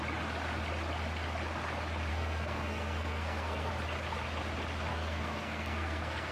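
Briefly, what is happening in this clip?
Steady rush of running water from a creek, with a low steady hum underneath.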